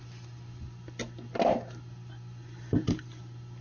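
Light metallic clicks and taps from steel jewelry pliers and a small chain being handled as the pliers are taken off a just-closed chain link and put down, with two sharper clicks close together near the end.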